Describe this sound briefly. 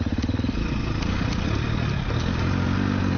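Dirt bike engine revving up and down as the bike works over rough ground, with clatter and scraping from the trail.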